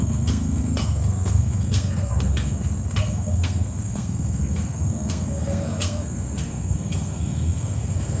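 Insects shrilling steadily on one high note over a low, even rumble, with scattered light clicks and taps, likely the resin brush against its bowl and the hull.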